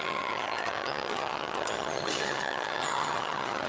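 Badminton hall noise: scattered sharp hits of rackets on shuttlecocks and players' footwork on the court floor, over steady background voices.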